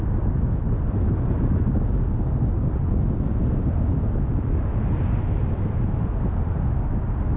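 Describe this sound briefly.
Steady rumble of traffic and road noise while driving through city streets.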